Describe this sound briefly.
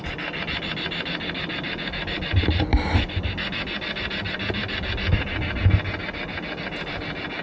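Spirit box scanning through radio frequencies: a steady hiss of static, chopped rapidly and evenly as it sweeps.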